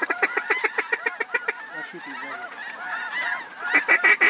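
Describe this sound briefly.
A large flock of waterfowl calling, with many overlapping goose-like honks running on throughout. Four louder, closer bursts of fast chattering calls stand out.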